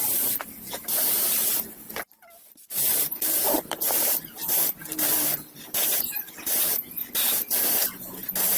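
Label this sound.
spray gun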